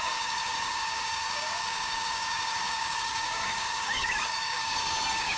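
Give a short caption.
Electric stand mixer running at high speed with a steady whine, its balloon whisk whipping egg whites and sugar into meringue.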